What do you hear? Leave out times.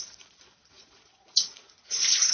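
Battered chicken pakodas deep-frying in hot oil in a kadai: steady sizzling and crackling.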